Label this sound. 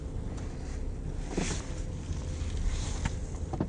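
boat engine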